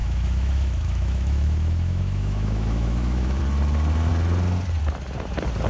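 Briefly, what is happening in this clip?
Tuned 2007cc air-cooled flat-four engine of a VW Beetle 1303S running under way, its pitch climbing as the car accelerates.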